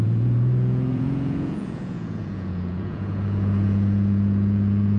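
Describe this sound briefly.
6.7-litre Cummins inline-six turbo diesel accelerating through the gears, heard from inside the cab.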